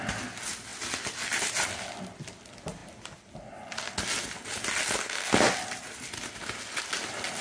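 Packaging being crinkled and rustled by hand as a package of comic books is unpacked, with a short lull about three seconds in before the rustling picks up again.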